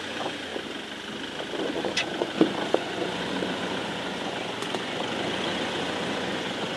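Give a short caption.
Iveco Daily 4x4's diesel engine running at low revs as the truck crawls over rocky ground, growing louder as it comes closer, with a few sharp clicks of stones under the tyres.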